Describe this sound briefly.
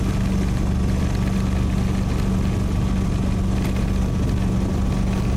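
A small vehicle's engine running steadily while driving along a paved road, a constant drone that holds one pitch, with road and air noise.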